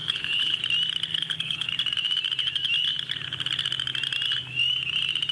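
A chorus of upland chorus frogs calling: many overlapping short, rising, pulsed trills repeating one after another.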